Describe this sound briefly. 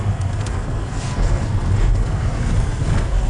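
Škoda Octavia RS heard from inside the cabin, driving on snow: steady engine and tyre rumble.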